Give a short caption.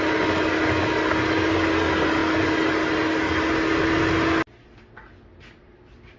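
Electric hand mixer beating cheesecake batter of eggs, cream cheese and cornflour in a steel bowl.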